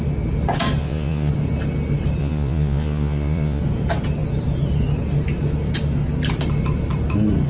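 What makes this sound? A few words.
cutlery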